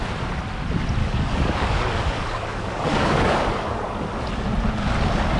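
Wind buffeting the microphone over small waves washing in the shallows, with a louder surge of water about two and a half seconds in.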